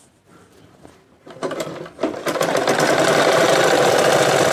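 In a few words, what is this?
sewing machine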